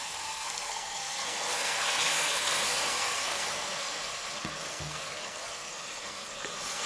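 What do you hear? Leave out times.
Potato and cauliflower pieces sizzling in hot oil in an aluminium pressure cooker as they are stirred with a wooden spoon.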